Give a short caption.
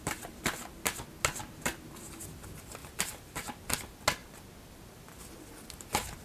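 A deck of oracle cards shuffled in the hands: short runs of crisp card flicks and snaps, with brief pauses between the runs.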